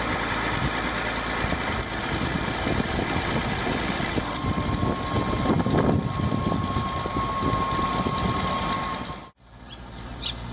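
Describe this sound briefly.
Outdoor field sound at a garbage dump, in several cuts. First come scattered short bird calls.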